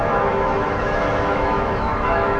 Valparaíso, Chile - church bells and car tyres
Sunday church bells and a typical sound of this corner: car horns and squeaking tyres, because of a very steep road with curves.
(Sony PCM D50)
Valparaíso, Región de Valparaíso, Chile